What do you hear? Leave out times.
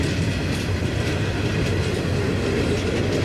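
Long rake of empty steel coal hopper wagons rolling past, with steady rumbling and the clatter of wheels over the rail joints. A steady high-pitched squeal from the wheels on the rails runs over it.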